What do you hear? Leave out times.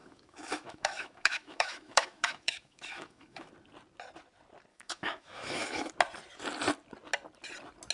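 Two people eating stir-fried noodles: slurping noodles and chewing, with many sharp wet mouth clicks and a few longer slurps.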